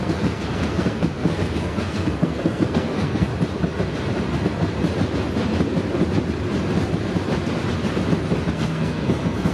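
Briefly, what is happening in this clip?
Freight cars of a long mixed freight train rolling past: a steady rumble of steel wheels on rail, with frequent clicking as the wheels cross rail joints.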